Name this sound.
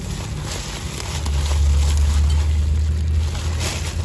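bubble wrap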